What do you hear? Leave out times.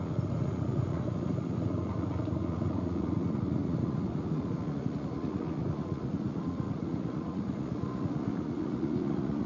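Hino tractor-trailer's diesel engine running heavily on a steep downhill hairpin, with a thin high whistle over it that slowly rises in pitch. This is the truck's strange-sounding noise on the descent.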